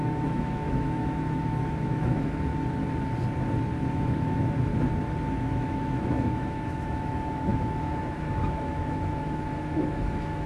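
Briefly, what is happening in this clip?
Running sound inside a JR 103 series 1500-subseries electric multiple unit motor car: a steady hum that holds one pitch, over rumbling wheel and track noise with scattered small clicks.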